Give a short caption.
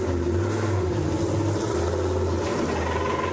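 LMP3 prototype's Nissan V8 idling loud and uneven, with a rough, crackling burble for much of the time.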